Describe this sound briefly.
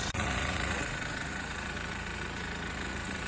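A 6 hp single-cylinder diesel engine in a Sears Suburban garden tractor runs steadily.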